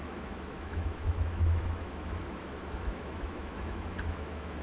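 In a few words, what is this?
computer keyboard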